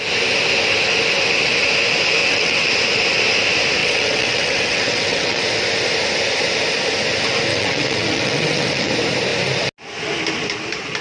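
Steady, loud roaring hiss of a gas burner firing under a wok of hot frying oil. After a short break about nine and a half seconds in, the hiss comes back quieter, with a quick run of sharp crackles and pops from the frying oil.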